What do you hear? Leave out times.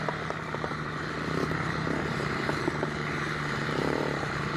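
Kubota M6040SU tractor's diesel engine running steadily under load as it works a wet rice paddy.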